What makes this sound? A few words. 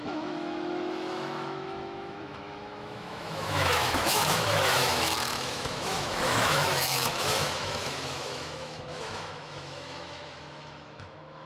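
race car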